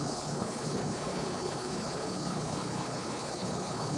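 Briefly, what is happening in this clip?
Wood-Mizer LT40 portable band sawmill running steadily.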